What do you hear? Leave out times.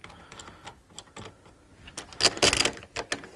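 Scattered light clicks and knocks of a bench clamping jig being set up: sliding clamp blocks and plastic star knobs moved and tightened against a glued-up wooden bowl.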